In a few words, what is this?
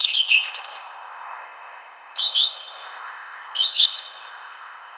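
bird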